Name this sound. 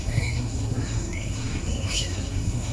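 birds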